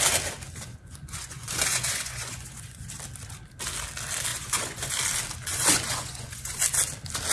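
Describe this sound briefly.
Brown paper wrapping crinkling and rustling as a candle is pulled out of it by hand, coming and going unevenly with a few brief quieter spells.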